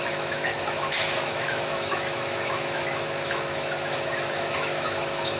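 Aquarium water trickling and dripping steadily over a constant mechanical hum, with scattered small drips and two sharper ticks, one about half a second in and one near the end.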